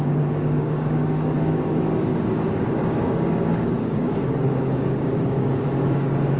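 Toyota GR Yaris's turbocharged 1.6-litre three-cylinder, with a Milltek exhaust, accelerating hard at high speed, heard inside the cabin. A steady engine drone over road and wind noise, still not super loud.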